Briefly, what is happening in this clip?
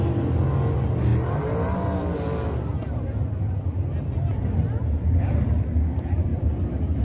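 Sprint car V8 engines running around a dirt oval, a steady drone.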